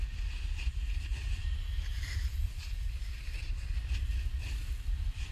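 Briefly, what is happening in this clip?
Wind buffeting an action camera's microphone as a steady low rumble, over the hiss and scrape of a snowboard riding across snow.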